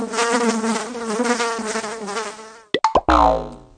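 Mosquito buzzing in a steady, slightly wavering whine for nearly three seconds. The buzz cuts off, then come a few sharp clicks and a heavy thud, and a falling tone that fades away.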